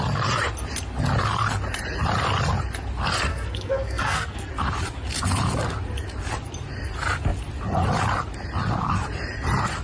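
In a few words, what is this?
dog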